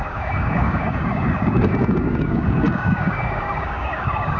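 Many fire truck sirens wailing at once, their rising and falling tones overlapping, over the low rumble of the trucks' engines, which grows louder about two seconds in as the lead truck passes.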